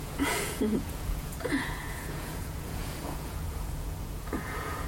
Sound effects > Human sounds and actions
couple love sex
a little chapter of sex of a couple in love